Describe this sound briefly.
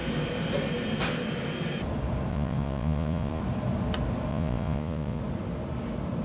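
A machine running steadily with a hiss and several held whining tones.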